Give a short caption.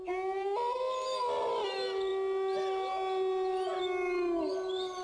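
A chorus of canine howls: several voices overlap in long held notes.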